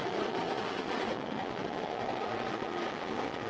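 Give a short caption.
Scooter engine running steadily with tyre and road noise inside a tunnel.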